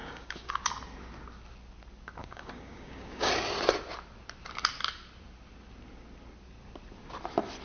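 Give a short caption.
Cardboard box being handled and opened by hand.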